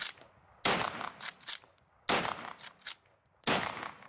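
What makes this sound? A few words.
gunshot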